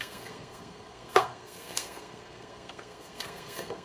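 Handling noise from a car stereo head unit being turned over in the hands: a few light clicks and knocks, the sharpest about one and a half seconds in.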